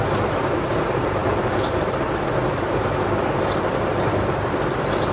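Short high chirps repeating irregularly, a little under one a second, over steady room noise with a low hum.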